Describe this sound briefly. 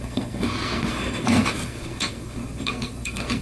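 Small metal fitting noises as a chrome toilet paper holder is handled onto its wall bracket.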